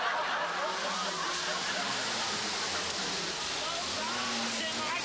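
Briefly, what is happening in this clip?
Open jeep driving hard off the road in four-wheel drive, a loud rushing and rattling noise throughout, with men shouting and yelling over it.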